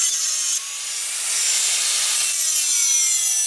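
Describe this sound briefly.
Corded Ridgid angle grinder with a cut-off wheel notching a metal bar held in a vise: a loud, continuous grinding hiss over the motor's whine, which sags and recovers as the wheel bites into the metal. The loudness drops briefly several times as the wheel is eased off and put back to the cut.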